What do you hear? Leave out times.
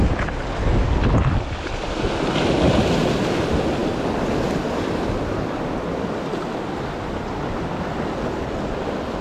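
Sea waves breaking and washing over the rocks of a stone jetty, with wind buffeting the microphone in gusts.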